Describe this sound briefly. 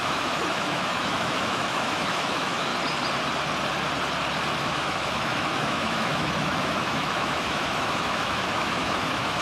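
Shallow river water running over a rocky riffle: a steady, even rush.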